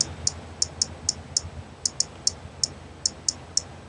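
iPod Touch on-screen keyboard clicks as a note is typed: faint, short high ticks, one per keystroke, about a dozen at an uneven typing pace.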